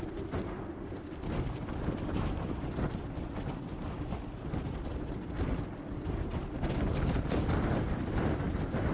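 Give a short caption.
Strong storm wind buffeting the microphone: a loud, steady low rumble with gusty crackles throughout.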